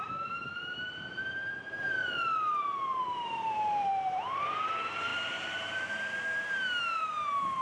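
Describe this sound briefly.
Fire engine siren of a 2009 Sutphen Shield S2 pumper sounding the wail.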